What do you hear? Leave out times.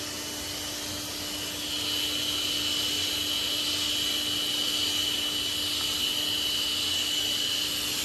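Tikom L9000 robot vacuum running on carpet at high suction, its carpet boost engaged: a steady fan whine with a high tone over a lower hum, growing somewhat louder a few times.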